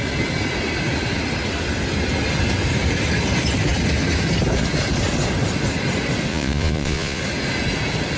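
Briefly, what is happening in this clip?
Freight train of tank wagons rolling past at speed, its wheels rumbling and clattering over the rails.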